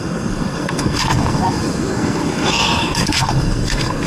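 Spoon stirring yabbies in a small camping pot on a portable gas cooker, with several light clinks and scrapes against the pot over a steady hiss.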